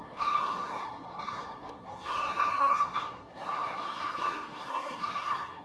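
Chickens clucking and squawking in a run of loud, repeated calls.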